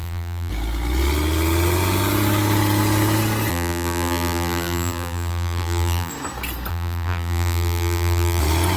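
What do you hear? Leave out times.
Caterpillar D6R XL bulldozer's diesel engine working as the dozer pushes brush and felled trees, its revs rising and falling several times.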